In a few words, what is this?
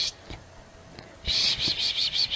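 animal calls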